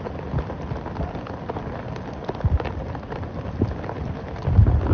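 Rain falling, with scattered drops ticking close by. Near the end a louder low rumble and one sharp knock rise above it.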